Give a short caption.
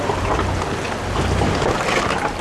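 Four-wheel-drive vehicle crawling over a loose rocky track: a low engine and cabin rumble with irregular knocks and crunches of the tyres on stones.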